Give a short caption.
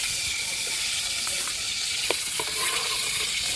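Hot oil sizzling steadily around banana worm larvae frying in a metal pan.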